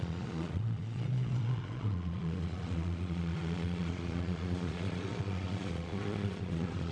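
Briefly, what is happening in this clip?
Chevrolet Opala engine revving hard and continuously.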